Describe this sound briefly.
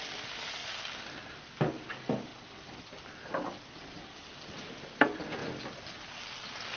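Olive oil sizzling quietly on a hot Blackstone flat-top griddle, with a few light knocks.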